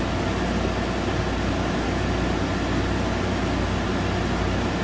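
Steady room ventilation noise: an even hiss with a low, constant hum underneath, unchanging throughout.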